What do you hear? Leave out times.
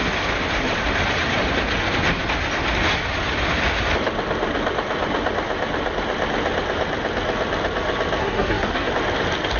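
Heavy crushing or shredding machinery running with a steady, noisy mechanical sound.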